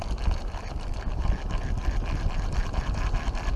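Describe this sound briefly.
Wind buffeting the microphone in a loud, gusting rumble, with the plastic toy fishing reel clicking rapidly as its handle is cranked to reel in the line.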